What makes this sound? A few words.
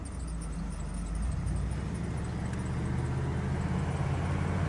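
truck engine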